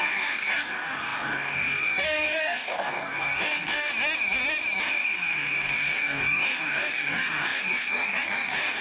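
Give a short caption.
The small nitro engine of an HPI Savage 25 RC monster truck revving up and down again and again as it is driven, a high-pitched buzzing whine.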